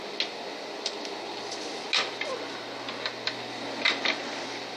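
Plastic puzzle pieces clicking as they are set into a plastic tray: a few light, scattered clicks, the sharpest about two seconds in and a quick pair about four seconds in, over a faint room hush.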